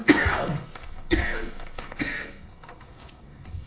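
A person coughing in a short fit: three coughs about a second apart, each a little weaker than the one before.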